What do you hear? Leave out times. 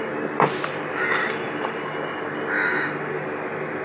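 Rustling and a handful of sharp clicks and taps, as of paper and small objects handled at a desk, over a steady room hum with a faint high whine.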